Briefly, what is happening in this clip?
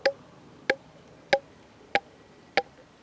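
A small 1-ounce bottle of thick trapping lure draining upside down into a squirt bottle, glugging as air bubbles enter it. There is a quick run of five sharp pops.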